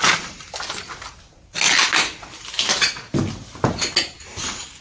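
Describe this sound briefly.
Footsteps crunching over a debris-strewn floor.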